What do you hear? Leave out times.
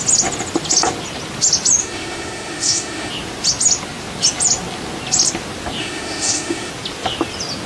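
Small songbirds chirping.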